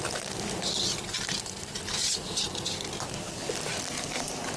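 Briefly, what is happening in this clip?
Tarot cards being handled: faint rustling with scattered light clicks and taps.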